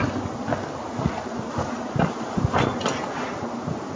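A few soft footsteps on dirt and knocks from a folding camp chair as a person sits down in it, the loudest knocks a little after halfway.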